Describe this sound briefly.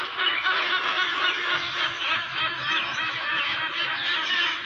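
Dawn chorus of many birds calling over one another: a dense, unbroken chatter of short, quick, sliding calls.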